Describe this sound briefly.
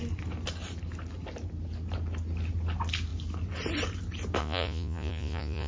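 Close-miked biting and chewing of curried chicken drumsticks eaten by hand: scattered short sharp clicks and mouth sounds over a steady low hum.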